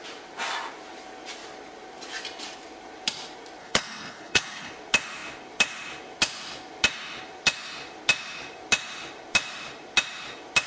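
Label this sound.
hammer on anvil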